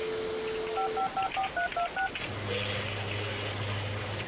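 Telephone dial tone, then seven touch-tone keypad beeps dialled quickly, about five a second, followed by a low steady tone lasting about two seconds.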